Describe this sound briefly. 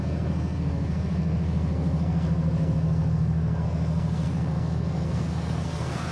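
Passenger ferry's engine droning steadily underway, heard from the open deck.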